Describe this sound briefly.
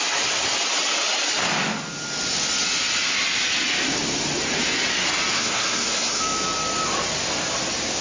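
A 105 A Hypertherm plasma torch on a CNC plasma table cutting mild steel plate: the steady, loud hiss of the plasma arc and its air jet.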